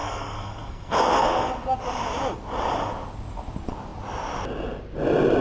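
A person breathing heavily close to the microphone: several loud, uneven breaths, the strongest about a second in.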